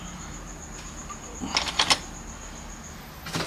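Brief rustles and clicks of plastic parts packaging being handled, twice about one and a half seconds in and once more near the end, over a faint steady high-pitched whine.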